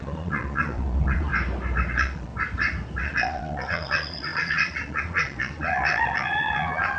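Night nature ambience: many short animal calls repeating about three times a second, with a longer wavering call near the end.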